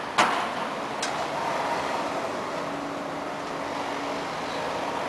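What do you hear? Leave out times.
City street traffic noise, steady.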